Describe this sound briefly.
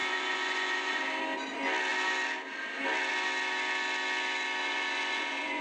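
Sound-equipped O scale model of a Union Pacific diesel locomotive blowing its multi-chime horn. It sounds in several blasts.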